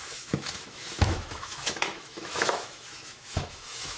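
Cardboard shipping box being handled and turned over on a countertop: about five short knocks and bumps with cardboard rustling between them.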